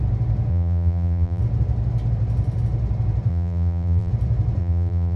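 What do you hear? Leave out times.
Scania K360EB4 coach with Irizar i6 body, heard from inside the passenger cabin while cruising at a steady speed: a low, even drone from its five-cylinder diesel engine mixed with tyre and road noise, with no change in revs.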